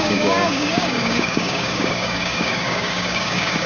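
Indistinct voices in a large room, clearest in the first second, over a steady low hum and a thin, wavering high whine that never stops; a few soft clicks.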